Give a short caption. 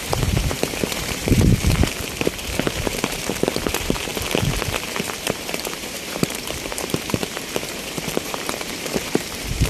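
Steady rain falling.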